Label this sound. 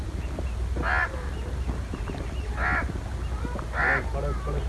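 crow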